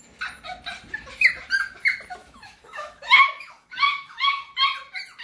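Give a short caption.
Cockapoo puppies yipping and barking in clusters of short, high-pitched calls during rough play, on and off, with pauses between bouts. Scattered light clicks, like claws on a hardwood floor, run under the calls.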